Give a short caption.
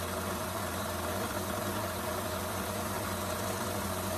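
Belt sander running steadily, its abrasive belt grinding down a plastic toy figure held against it.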